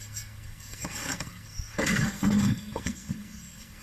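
Thin-walled steel stove body, made from a helium tank, being handled and set upright on a wooden bench: a few short knocks and clunks, loudest about two seconds in.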